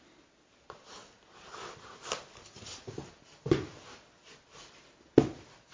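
Black Labrador puppy and golden retriever playfighting on a carpeted floor: scuffling and rustling with scattered soft thumps of paws and bodies, the loudest about three and a half seconds in and twice near the end as the puppy bounds about.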